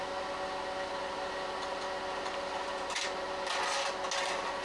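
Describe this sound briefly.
Slide projector running with a steady fan and motor hum.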